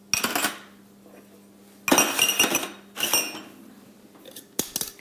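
Ceramic ramekins clinking against one another and the tray as they are set out, in three short ringing clatters with a small click near the end.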